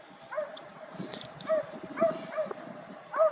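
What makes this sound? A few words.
dog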